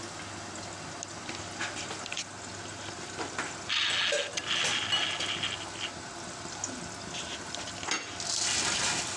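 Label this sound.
cooking pot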